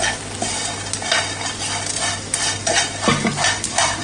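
A utensil stirring and tossing small dried fish in a frying pan as they roast crisp, with irregular scrapes and light clicks against the pan and the brittle fish.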